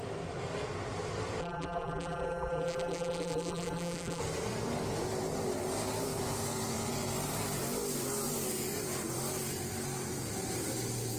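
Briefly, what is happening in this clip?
Dirt-track race cars running laps on a clay oval, several engines heard at once, their pitch rising and falling as they accelerate and back off around the turns.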